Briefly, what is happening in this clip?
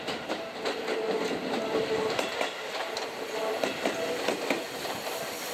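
Seibu 30000 series electric train coming slowly in, its wheels clattering over the points and rail joints in rapid, irregular clicks, with a faint steady whine beneath.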